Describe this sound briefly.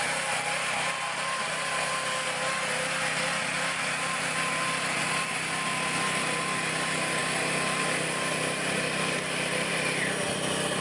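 California Trimmer 25-inch reel mower's Honda GX160 single-cylinder four-stroke engine running steadily while mowing.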